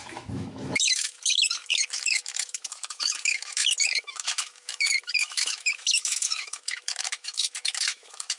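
Squeaky, chirping high-pitched chatter with rapid clicks and clatter, the sound of a fast-forwarded recording of people talking and moving about a kitchen. All low sound is missing from about a second in.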